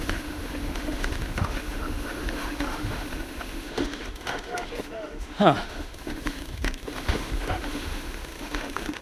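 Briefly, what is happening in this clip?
Mountain bike rolling down a dirt singletrack: continuous tyre and riding noise with frequent knocks and rattles as the bike goes over bumps and roots, over a steady hum.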